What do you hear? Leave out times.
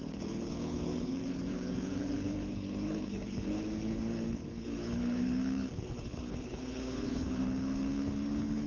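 Suzuki dirt bike's engine revving up and falling back again and again as it is ridden along a gravel track.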